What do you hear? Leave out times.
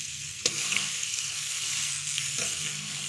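Chow mein noodles stir-frying in a steel karahi: a steady sizzle of hot oil.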